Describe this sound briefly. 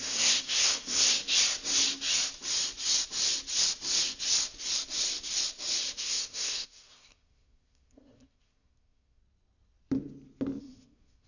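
Hand sanding dried wood filler on a wooden door panel with a sheet of P120 sandpaper under the palm.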